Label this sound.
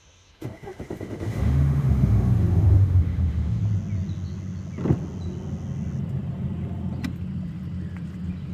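outboard motor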